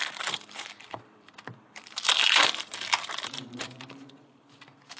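Trading-card pack wrappers crinkling and being torn open, in short bursts, the loudest about two and a half seconds in.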